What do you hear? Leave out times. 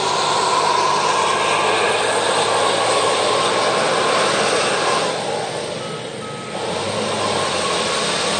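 Road traffic climbing a steep hairpin: a coach's diesel engine and passing cars and motorcycles running under load.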